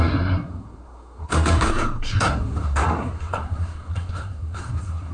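Stern Lightning pinball machine clacking mechanically: after a short lull, a run of sharp, irregular clicks and knocks starts about one and a half seconds in.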